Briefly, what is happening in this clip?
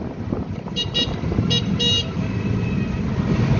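Street traffic and road noise heard from a small electric tricycle on the move.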